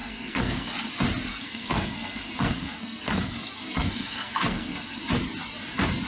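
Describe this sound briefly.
Footfalls thudding on a Fitnord treadmill's belt in a steady, even rhythm, with the treadmill running underneath.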